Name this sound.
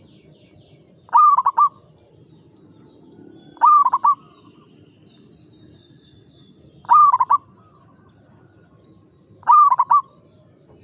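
zebra dove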